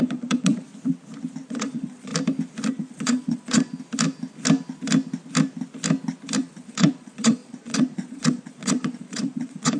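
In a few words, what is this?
screwdriver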